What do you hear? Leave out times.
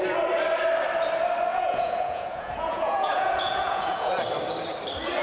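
Live basketball game sound in a reverberant gym.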